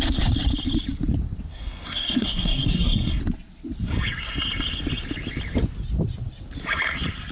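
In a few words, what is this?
wind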